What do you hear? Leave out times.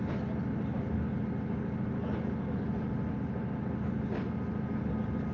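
Tsugaru 21 series diesel railcar running, heard from inside the cabin: a steady engine and running drone with a few faint clicks from the wheels on the track.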